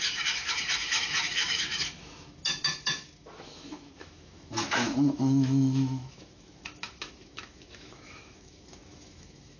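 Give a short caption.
Wire whisk beating a simmering cream sauce in a skillet.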